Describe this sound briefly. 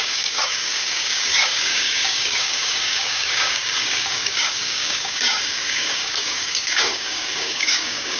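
Eggplant and oyster sauce sizzling steadily in a stainless steel wok while a metal spatula stirs them, scraping and clicking against the pan many times throughout.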